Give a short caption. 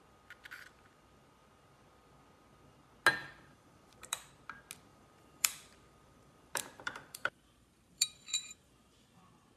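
A scattered run of sharp clicks and clinks over quiet room tone: ice balls from a silicone sphere tray knocking against a glass coffee mug, and tableware being handled.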